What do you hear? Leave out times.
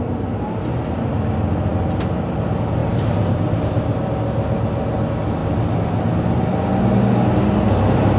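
Mercedes-Benz Citaro C2 Euro 6 city bus under way, its diesel engine running steadily with the pitch rising and falling as it pulls away and changes speed.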